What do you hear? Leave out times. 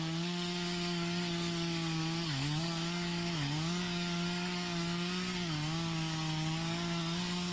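Chainsaw running at full throttle cutting through teak, its pitch dipping briefly under load several times.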